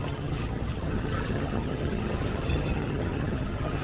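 A steady low rumble of background noise, with a faint, brief high tone about two and a half seconds in.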